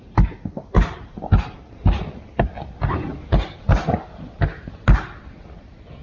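Footsteps at a steady walking pace, just under two steps a second, each a short crunchy scuff, stopping about five seconds in.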